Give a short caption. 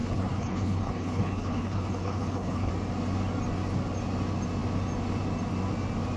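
John Deere-based high-clearance sprayer's diesel engine running steadily under load as the machine drives through the field, a constant drone with no change in pace.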